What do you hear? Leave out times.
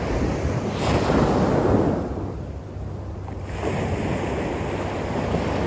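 Ocean surf.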